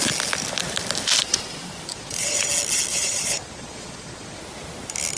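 Clothing and fishing-gear handling noises: a quick run of clicks and rustles in the first second and a half, then a scraping hiss about two seconds in and another brief one near the end, as the angler handles his line and kneels down on the snowy ice.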